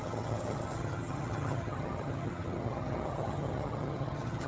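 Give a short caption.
GAZ Sobol 4x4 van engine running.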